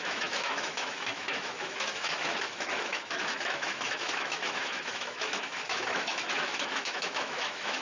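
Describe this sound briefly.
Heavy rain falling on forest leaves.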